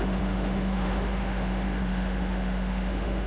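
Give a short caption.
Kobelko SK200 excavator's diesel engine running steadily, heard from the operator's cab while the boom and bucket dig, with a higher tone coming and going.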